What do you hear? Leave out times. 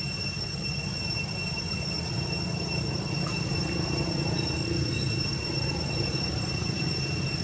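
Cicadas droning in one steady high-pitched tone, with a low rumble beneath.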